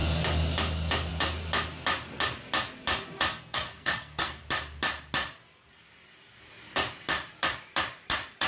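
Hammer striking metal in steady blows, about three a second: a run of some seventeen strikes, a pause of about a second and a half, then about seven more. A low hum runs under the first run and stops when it ends.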